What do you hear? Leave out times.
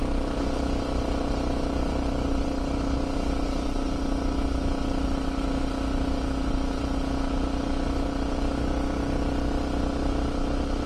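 Motorcycle engine running steadily at an even cruising speed on a dirt road, its note holding level.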